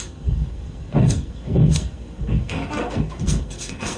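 Pastel pencil scratching faintly across pastel mat paper in short strokes, a few spaced apart at first, then a quick run of them near the end.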